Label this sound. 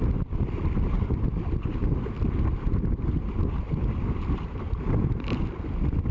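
wind and water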